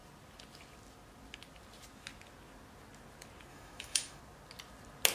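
Small metallic clicks and taps of needle-nose pliers working a bent paper-clip wire spring into a cast clicker hub, with two sharper, louder clicks a little after three and a half and four and a half seconds in.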